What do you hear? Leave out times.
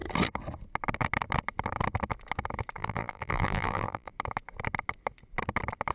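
Footsteps crunching through dry leaves and undergrowth, with brush and branches rustling and scraping close by.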